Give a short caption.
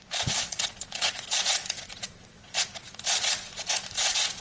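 Plastic 8x8 puzzle cube being twisted by hand: bursts of rapid clicking and clacking as its layers turn, with short pauses between.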